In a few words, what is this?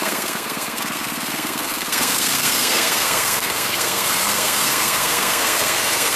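go-kart engine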